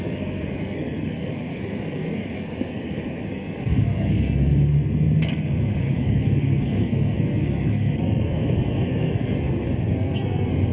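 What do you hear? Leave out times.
Motorcycle engines running as bikes ride slowly past, a loud steady rumble that shifts in level a few times.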